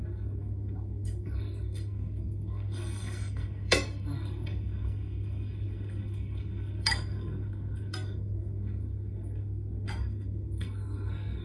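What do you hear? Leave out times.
Spoon and fork clinking and scraping against ceramic bowls while eating, in scattered sharp taps, a few louder than the rest, over a steady low hum.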